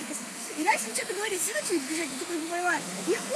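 Voices talking in indistinct conversation over a steady hiss of passing street traffic.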